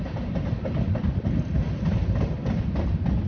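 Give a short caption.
Loaded covered hopper cars of a freight train rolling past: a steady rumble of steel wheels on rail.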